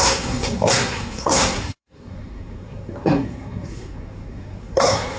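Wooden spatula and spoon tossing shredded green mango salad in a stainless-steel bowl, a wet scraping swish about every two-thirds of a second. After a brief break, a spoon knocks on a ceramic plate twice as the salad is served.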